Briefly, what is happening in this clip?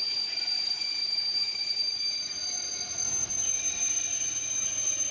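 Steel wheels of passenger train carriages squealing against the rails as the train moves past.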